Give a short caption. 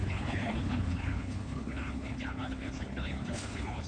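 People talking over the table, with a steady rumble of passing road traffic underneath and a few short clicks.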